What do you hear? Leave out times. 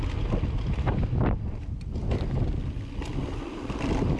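Wind buffeting the microphone of a camera riding along on a mountain bike descending a dirt trail, over the rumble of the tyres, with frequent short knocks as the bike goes over bumps.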